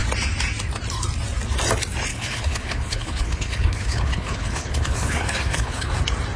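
Golden snub-nosed monkey chewing crisp fruit: irregular sharp crunching clicks over a steady low rumble.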